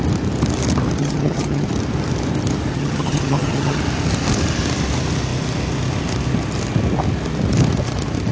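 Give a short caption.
Motorcycle engine running steadily while riding along a road, with road and wind noise.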